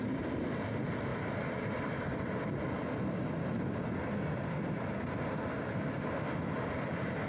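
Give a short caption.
Airbus A220-300's Pratt & Whitney PW1500G turbofan engines running steadily at idle, a continuous jet-engine noise with no change in power.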